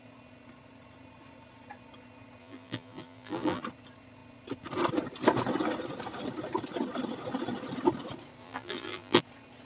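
Hand-crank food chopper turning its blades through onion in a plastic bowl: a few short turns about three seconds in, then a longer stretch of fast, rattling cranking, and one sharp click near the end.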